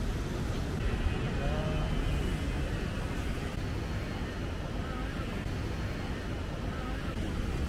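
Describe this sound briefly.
Steady outdoor wash of sea surf breaking on rocks, mixed with wind on the microphone, with faint voices of people nearby.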